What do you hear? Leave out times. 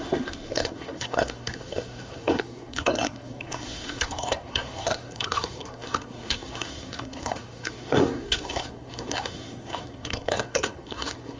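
Close-miked chewing of crunchy raw seafood: irregular crunches and wet mouth clicks, over a steady low hum.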